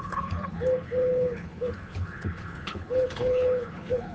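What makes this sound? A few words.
dove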